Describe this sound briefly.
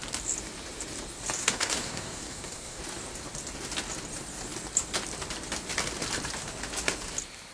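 A crowd of greater mouse-eared bats flying in a roof space: fluttering wings with many short, sharp, high-pitched clicks at irregular intervals.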